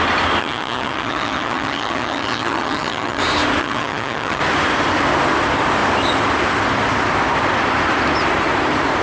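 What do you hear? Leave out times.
Diesel-electric locomotive approaching at the head of a passenger train.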